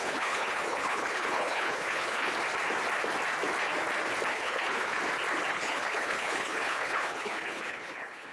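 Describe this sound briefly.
Audience applauding.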